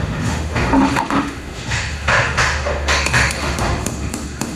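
A hammer striking in a quick, even series, about four blows a second, starting about three seconds in. Before that there is a steady low hum with some clattering.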